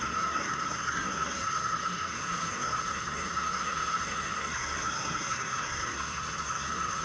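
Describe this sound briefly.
Metal lathe running while a large twist drill cuts through a steel bush; the drill cuts on one side only because it was sharpened off-centre.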